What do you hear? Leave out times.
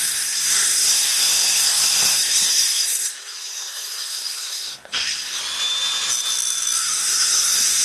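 Makita cordless angle grinder running and cutting through the steel wires of a coated wire closet shelf, a steady high whine over a harsh grinding noise.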